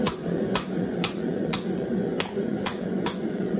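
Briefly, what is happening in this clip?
Hand hammer striking a red-hot steel knife blank on a small Atlas anvil while drawing out the blade.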